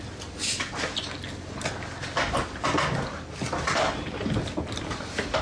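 Close-up eating sounds: wet chewing, lip smacks and small clicks from fried chicken wings being eaten, in short scattered bursts.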